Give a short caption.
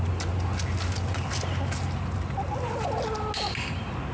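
Domestic chickens clucking at intervals.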